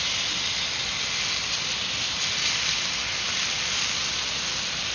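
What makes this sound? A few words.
sizzling food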